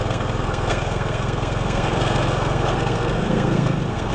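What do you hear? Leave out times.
Motorcycle engine running steadily under way, with a constant rush of road and wind noise.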